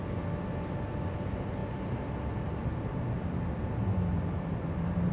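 City street traffic: a steady hum of vehicle engines and tyres, with a low engine drone growing louder in the second half.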